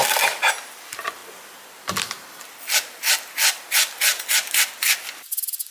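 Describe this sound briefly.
Chef's knife cutting leek and red bell pepper on a bamboo cutting board, in runs of short strokes.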